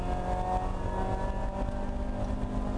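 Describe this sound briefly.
Mazda Miata race car's four-cylinder engine under hard driving, heard loud from inside the stripped cockpit.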